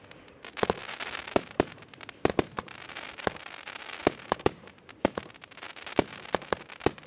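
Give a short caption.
A 2-inch, 100-shot fireworks cake firing continuously.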